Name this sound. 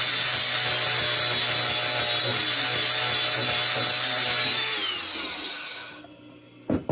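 angle grinder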